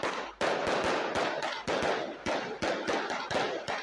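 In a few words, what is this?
firecrackers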